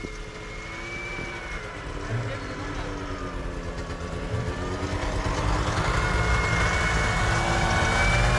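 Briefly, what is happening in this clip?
Buran snowmobile's two-stroke engine revving as it climbs a steep snowy slope, its pitch rising and falling with the throttle and growing steadily louder as it comes closer.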